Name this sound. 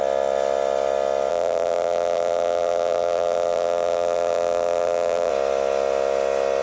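air compressor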